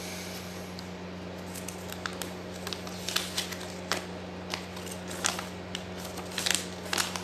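Paper instruction sheet being unfolded and handled by hand: a run of sharp crinkles and crackles starting about one and a half seconds in. A steady low hum runs underneath.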